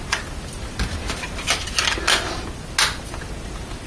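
A series of small plastic clicks and taps as a pocket camcorder's battery and battery cover are handled and fitted. There are about six separate clicks, the sharpest about three seconds in.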